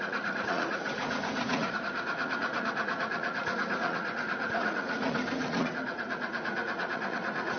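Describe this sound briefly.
Electric peanut slicing machine running, a steady rapid mechanical chatter as it cuts peanuts into slices, with a few brief louder knocks.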